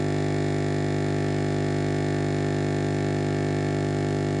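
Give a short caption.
Steady low electric hum of an aquarium air pump running, with no change in level.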